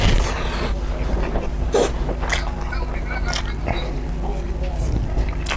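Close-up mouth sounds of rice being chewed by hand-fed mouthfuls: wet chewing and lip-smacking with scattered sharp clicks. Near the end, fingers scrape and gather rice on the plate.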